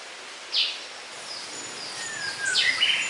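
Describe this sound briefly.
Birds calling and chirping in forest.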